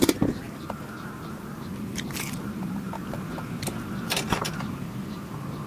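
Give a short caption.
Small clicks and taps of hands and tools working on a CRT TV's power-supply circuit board over a faint steady hum.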